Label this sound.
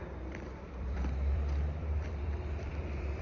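footsteps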